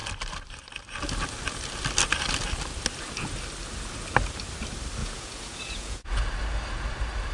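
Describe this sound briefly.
Wind buffeting the microphone of an action camera mounted low on a kayak, with water sloshing against the hull and a few sharp clicks.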